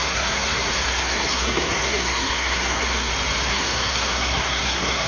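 Automatic self-adhesive sticker labeling machine and its slat conveyor running steadily, giving an even mechanical noise with a small click about a second in.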